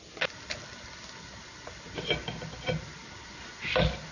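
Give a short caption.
Plastic potato ricer being worked.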